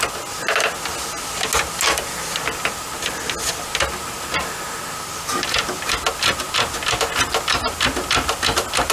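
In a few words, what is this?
DVD drive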